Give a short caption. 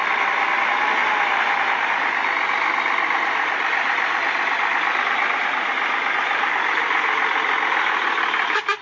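Mercedes-Benz Axor 3340 truck's diesel engine running under load as the truck drives up close.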